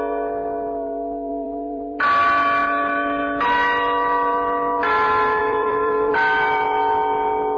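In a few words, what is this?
bell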